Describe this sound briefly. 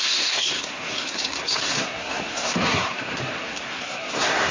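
Protective plastic film being peeled and crinkled off a 3D printer's clear plastic shell, an irregular crackling rustle with scattered knocks as the shell is handled and set down.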